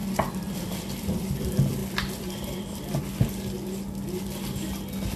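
Seasoned chicken sizzling in a pan, an even hiss, with a few sharp clicks and a steady low hum underneath.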